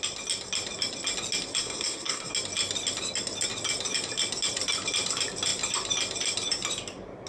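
Metal spoon stirring sugar into water in a steel tumbler, clinking rapidly against the inside of the tumbler as the sugar dissolves. The clinking eases off near the end.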